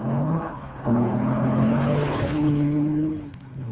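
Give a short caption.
Datsun 240Z rally car's straight-six engine approaching on gravel, revving up and down through the gears.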